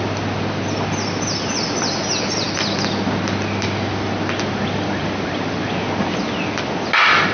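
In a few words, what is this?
metal tool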